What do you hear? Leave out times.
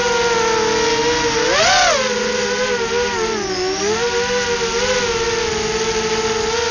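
FPV drone's electric motors and propellers whining, the pitch rising and falling with the throttle.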